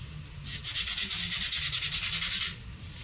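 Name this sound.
sandpaper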